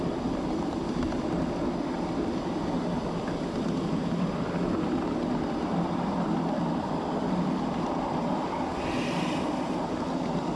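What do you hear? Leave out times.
A 7.5-inch gauge miniature live steam train running along the track: a steady rumble of wheels on rail.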